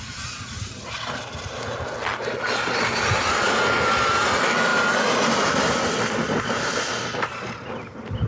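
Traxxas Hoss RC monster truck's brushless VXL electric motor whining, with tyres hissing on asphalt. The sound swells as the truck drives past, is loudest about halfway through, then fades as it goes away. A short low thump comes near the end.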